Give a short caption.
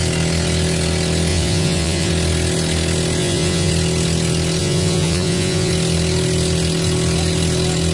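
Engine of a motorized outrigger boat (bangka) running steadily under way.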